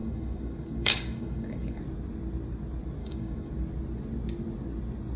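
Glass candle jar being handled, with one sharp click about a second in and two fainter ticks later, over a steady low hum.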